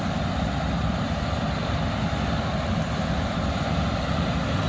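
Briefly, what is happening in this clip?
Steady mechanical engine hum with a few faint held whining tones over it.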